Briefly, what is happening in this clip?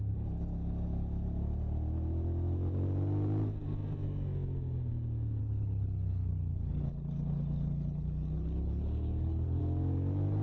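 Yamaha TDM 900's parallel-twin engine heard from on the bike while riding.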